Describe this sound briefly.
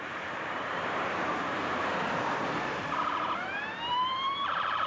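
Emergency vehicle sirens.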